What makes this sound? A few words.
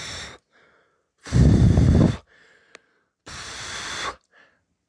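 breathing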